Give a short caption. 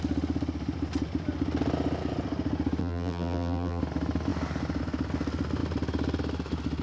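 Quad (ATV) engine running at low, steady revs while riding slowly.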